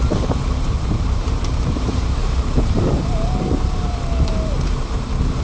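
Tarpon splashing and thrashing at the surface beside the boat, in bursts at the start and again about two and a half seconds in, over a steady low rumble of wind and boat noise. A single held tone sounds briefly in the middle.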